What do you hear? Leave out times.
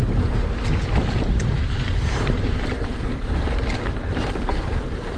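Mountain bike ridden along a dirt trail: steady rumble of wind buffeting the action camera's microphone and of tyres rolling over sandy, rooty ground, with scattered clicks and rattles from the bike over bumps.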